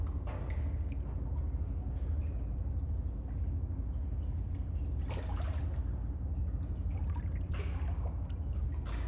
Gamle Oslo, Norway - On the pier, close to the opera. The Underworld Special.
Walking on the pier close to the Oslo opera recording. The ferry going to Denmark on the other side of the harbour. Recording in a water dripping cave underneath the pier.
Recorded with a Zoom H4n.
30 August